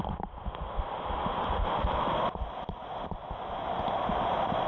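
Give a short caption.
Water splashing and gurgling close up inside a BAC cooling tower, heard through a wet, waterproofed camera, with many small knocks and taps throughout.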